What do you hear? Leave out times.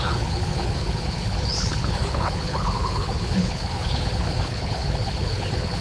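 Background ambience with scattered short bird-like chirps and calls over a steady high thin whine and a low hum.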